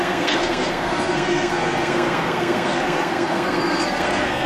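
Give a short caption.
Steady fan-like hum and whoosh.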